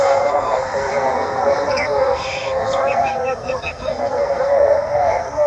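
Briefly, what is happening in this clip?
Birds calling.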